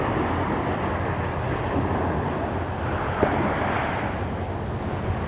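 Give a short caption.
Sea waves washing onto the beach in irregular surges, with wind blowing over the microphone.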